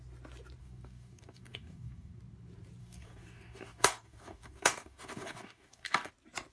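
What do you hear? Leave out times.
Hard plastic clicking and cracking as the slider on a smart Roadster folding-roof spar is forced and wrenched off. A couple of single clicks come early.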